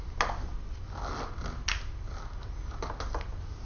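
Small handling noises from wires, connectors and plastic prop parts being moved about: a few sharp clicks and light rustles spread through, over a low steady hum.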